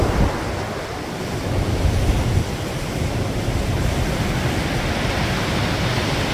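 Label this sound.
ocean waves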